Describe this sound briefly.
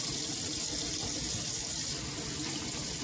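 Kitchen faucet running steadily into a sink, a continuous hiss of flowing water, with a few faint knocks.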